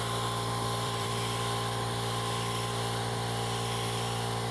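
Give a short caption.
A small electric air compressor running steadily with a constant hum, under the hiss of a compressed-air paint spray gun spraying latex paint.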